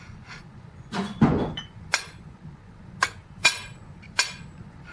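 Several sharp metallic clinks at irregular intervals, some ringing briefly: a steel tool knocking against a large machined steel disc.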